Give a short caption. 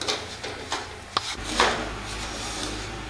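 Wooden spatula stirring and scraping semolina (rava) around a non-stick kadai as it roasts in ghee, in repeated rasping strokes.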